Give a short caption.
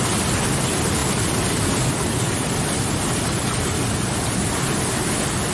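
Fast mountain river water rushing over boulders in whitewater rapids.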